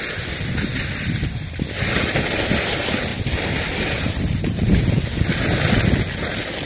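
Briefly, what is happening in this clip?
Wind buffeting the microphone of a skier going downhill, mixed with the scraping hiss of skis on packed snow.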